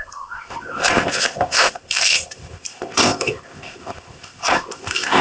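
Seal on a small cardboard earphone box being cut and broken open, with a handful of sharp clicks and short scraping rustles of the packaging.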